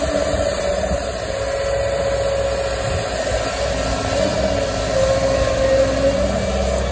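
Hyundai HW140A wheeled excavator running as it digs and lifts sand with its arm and bucket: a steady engine rumble with a steady whining tone over it, and a single thump near the end.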